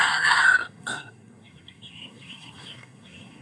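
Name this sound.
chicken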